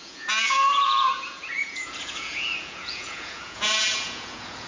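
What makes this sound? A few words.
peacock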